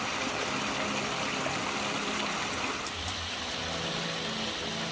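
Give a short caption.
Rainwater runoff rushing and splashing over rocks in a small stream, a steady hiss of flowing water.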